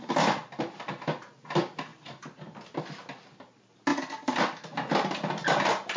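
Metal lid of a 10-quart Elite electric pressure cooker being set on the pot and twisted to lock, giving a run of scrapes and clicks, busiest in the last two seconds or so.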